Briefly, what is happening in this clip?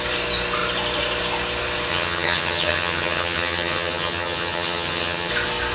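Steady room background.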